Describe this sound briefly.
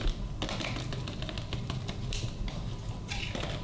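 Scattered light clicks and taps from handling over a stainless steel mixing bowl as cocoa powder is added to whipped cream.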